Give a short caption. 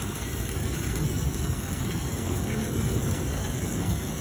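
Thunder rumbling in slow waves over a steady hiss of rain.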